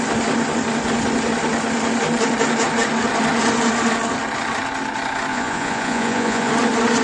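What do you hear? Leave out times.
Sheldon metal lathe running under power.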